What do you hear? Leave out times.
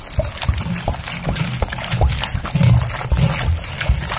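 Water poured from a jug onto diced lamb meat in a stainless-steel colander, splashing and draining through it while a hand turns the pieces to rinse them.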